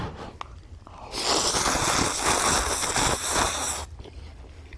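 A person slurping instant ramen noodles from a bowl: one long loud slurp starting about a second in and lasting nearly three seconds.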